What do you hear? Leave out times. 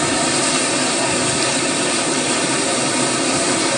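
Steam locomotive at rest with steam hissing steadily from it, a constant, bright hiss.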